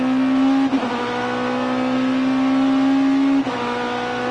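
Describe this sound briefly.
In-car sound of a BMW M3 GT race car's V8 at racing speed: the engine note sags and climbs again, with several sudden steps in pitch at gear changes.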